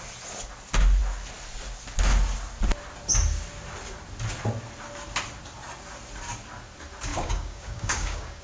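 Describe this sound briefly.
Several heavy thuds and knocks.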